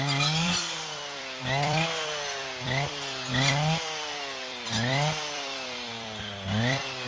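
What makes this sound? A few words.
brushcutter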